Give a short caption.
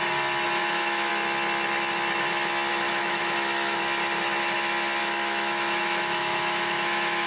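Steady, loud electrical hum-buzz with several fixed pitches from an energized home-built rig of a microwave oven transformer, which steps the voltage up, and a small electric pump.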